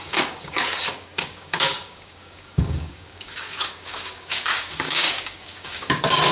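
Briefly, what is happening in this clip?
Irregular clicks, knocks and rustles of coaxial cables and connectors being handled on a workbench.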